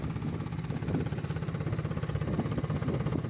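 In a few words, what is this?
go-kart engine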